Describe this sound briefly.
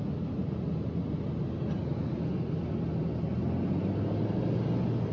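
Light single-engine plane's piston engine and propeller droning steadily, heard from inside the cabin, during the approach and landing.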